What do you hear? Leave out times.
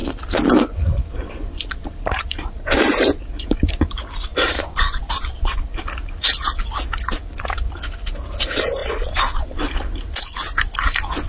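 Close-miked biting and chewing of food taken off a wooden stick: irregular crunchy and wet chewing clicks.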